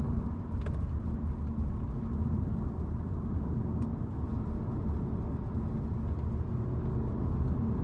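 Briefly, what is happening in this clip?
Audi S3 saloon's turbocharged four-cylinder engine and road noise heard from inside the cabin while driving.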